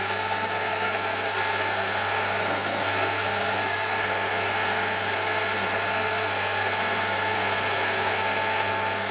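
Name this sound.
metal lathe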